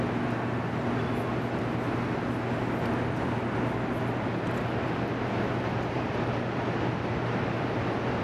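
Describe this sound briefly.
Steady hum and rumble of a hydroelectric generator hall, with a low electrical hum throughout, under background voices of a tour group.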